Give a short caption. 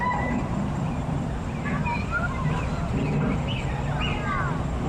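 Birds chirping: short high chirps, a few scattered early on.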